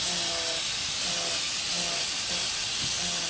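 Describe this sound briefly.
Electric angle grinder smoothing the pointy ridges off a small fiberglass part.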